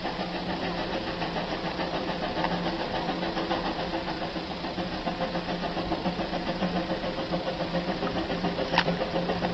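Narrow-gauge steam locomotive coming slowly up the line: a steady low hum, with a single sharp click near the end.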